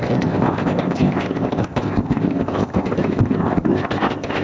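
2021 Indian Scout Bobber's V-twin engine running on the move, with wind noise on the microphone.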